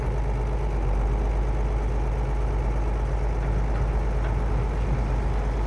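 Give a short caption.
Zetor tractor's six-cylinder diesel engine running under load as it pulls a loaded dump trailer, a steady drone.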